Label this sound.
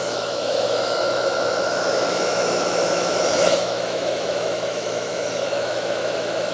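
hair dryer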